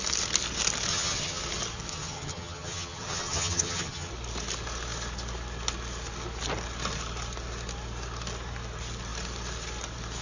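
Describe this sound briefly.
Husqvarna Automower robotic lawn mower driving over grass and dry fallen leaves: a steady low hum with irregular crackling of leaves under its wheels and blades.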